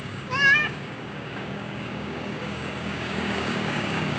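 Steady low rumble of a distant engine under open-air ambience, with one short wavering high-pitched call about half a second in.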